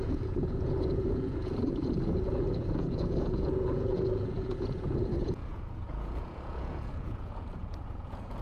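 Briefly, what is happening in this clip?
Yamaha Aerox 155 scooter's single-cylinder engine running steadily, with road and wind noise.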